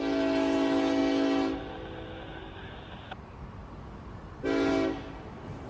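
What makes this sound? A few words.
train horn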